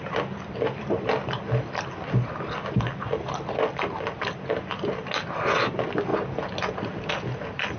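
Close-miked eating sounds of rice and chicken curry eaten by hand: irregular wet clicks and smacks of chewing, and fingers squelching rice into gravy on a steel plate. The sharpest click comes about five seconds in, followed by a brief hiss.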